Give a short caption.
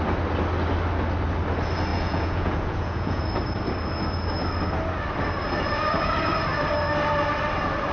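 A freight train's container flat wagons rolling past, wheels rumbling and clattering on the rails.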